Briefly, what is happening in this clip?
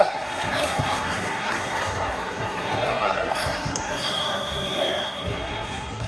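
Indoor volleyball play in a large echoing hall: players' voices calling out, the ball being served and struck, and short sneaker squeaks on the hardwood court.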